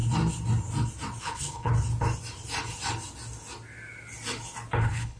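Chalk writing on a blackboard: a run of faint, short scratches and ticks as a word is chalked, with two louder knocks near the end.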